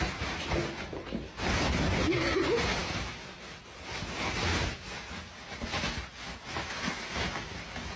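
Thin plastic carrier bag rustling and crinkling as it is lifted and a cat shifts about inside it, loudest about one and a half to three seconds in, then dying away near the end.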